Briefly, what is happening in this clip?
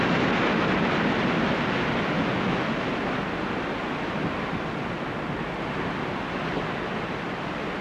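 Ocean surf washing in steadily.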